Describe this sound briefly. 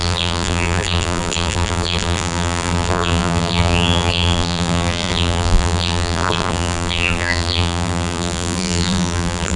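Small birds chirping over and over in the background, with a few light clicks as small brass soldering-iron parts are handled and threaded together.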